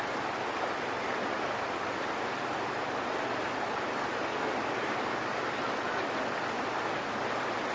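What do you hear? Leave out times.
Fast-flowing floodwater rushing and churning across a road, a steady loud wash of water noise.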